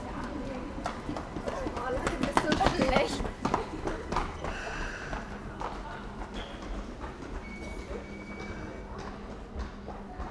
Subway station Rathaus
Sony PCM D50
Germany, 5 December 2013, 13:00